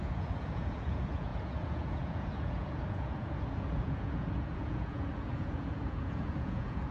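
Steady low rumble of road traffic, with a faint engine hum.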